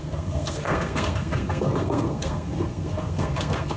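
A mule's hooves thudding faintly and irregularly on soft arena dirt as she runs.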